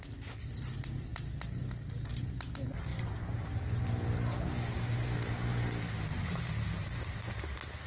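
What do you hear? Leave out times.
Charcoal fire crackling with sharp pops under chickens on a wire grill, over a low rumble.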